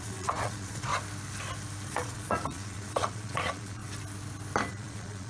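Wooden spoon stirring diced raw chicken and onions in a nonstick frying pan, with short scrapes of the spoon against the pan at uneven intervals over a low steady sizzle of the chicken and onions frying.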